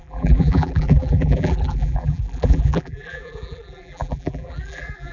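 Loud close rustling through palmetto brush and panting, then a wild hog caught by the dogs squealing twice, two drawn-out squeals of about a second each that rise and fall in pitch.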